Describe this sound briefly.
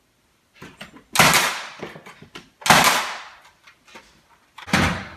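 Senco cordless 18-gauge brad nailer firing into baseboard trim: seven sharp shots at uneven intervals, with a few fainter knocks between them.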